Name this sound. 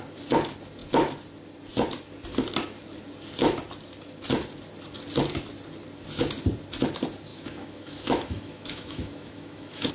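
knife chopping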